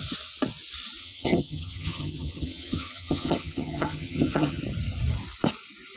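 Chopped onion and green chilli sizzling in hot oil in a metal wok, with a steady hiss. A perforated steel spoon stirs them, scraping and clicking against the pan at irregular moments.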